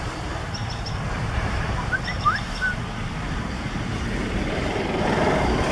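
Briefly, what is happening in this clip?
A bird sings short bursts of rapid high trills over and over.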